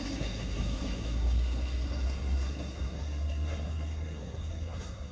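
Freight wagons of a steel train rolling past on the rails: a low rumble with faint steady high tones from the wheels, fading near the end as the last wagons move away.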